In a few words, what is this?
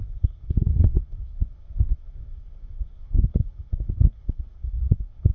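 handling noise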